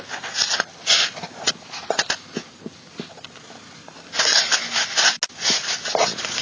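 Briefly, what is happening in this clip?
Persian kittens suckling at their mother: faint, irregular little wet clicks and smacks.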